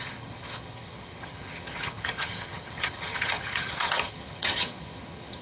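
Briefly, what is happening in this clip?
Crinkling and rustling of a paper phrase-sticker sheet being handled and turned over, with a sticker peeled from its backing.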